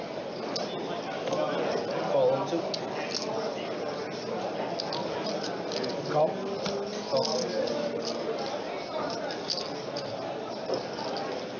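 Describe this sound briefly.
Card-room background: a steady murmur of players' and dealers' voices, with scattered clicks of poker chips.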